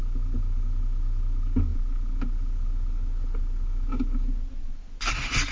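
Stopped vehicle's engine idling as a steady low hum, with a few faint clicks. About five seconds in, a loud rough rustling starts and flutters unevenly.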